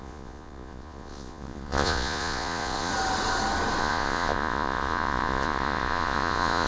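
Car engine and road noise heard inside the cabin: a steady low rumble that jumps suddenly, about two seconds in, to a louder rushing noise that then holds steady.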